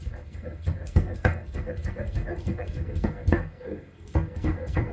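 Hands peeling garlic cloves over a grinding stone on burlap: irregular clicks, snaps and rustling, several a second, with a few louder knocks.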